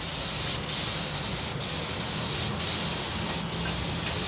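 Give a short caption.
Air-fed gravity-cup paint spray gun spraying onto a car body panel.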